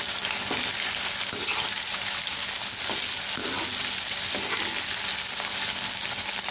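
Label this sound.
deep frying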